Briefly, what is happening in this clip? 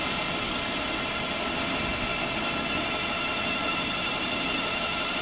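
Firewood processing machine running.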